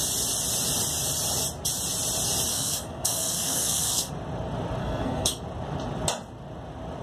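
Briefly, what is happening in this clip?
Iwata Supernova spray gun hissing as it lays clear coat, with two brief breaks where the trigger is let off.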